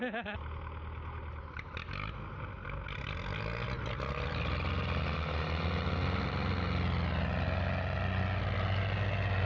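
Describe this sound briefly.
Two Belarus diesel tractor engines running hard under heavy load, straining to drag a stuck, fully loaded trolley, with the engine note rising and falling as they labour.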